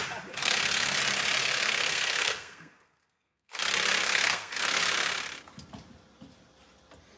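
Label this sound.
air hammer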